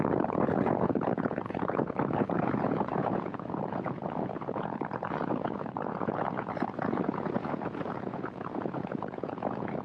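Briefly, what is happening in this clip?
Wind buffeting the microphone on a boat running at high speed, mixed with engine and water noise.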